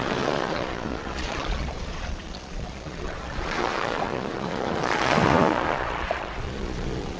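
Small waves washing in over wet sand and seaweed at the water's edge, surging and ebbing several times, loudest about five seconds in, with wind rumbling on the microphone.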